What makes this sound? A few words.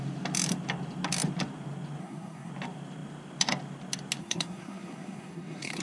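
ratchet wrench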